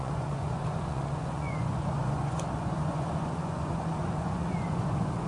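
A steady low engine-like hum, with one faint click about two and a half seconds in and two brief high chirps.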